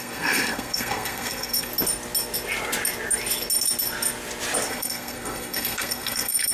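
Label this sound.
dog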